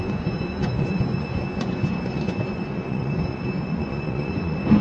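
Ship-to-shore quay crane machinery heard from the operator's cab: a steady low rumble and hum with a few faint ticks, and a single knock near the end.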